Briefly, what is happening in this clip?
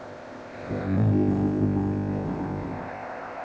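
A motor vehicle going by.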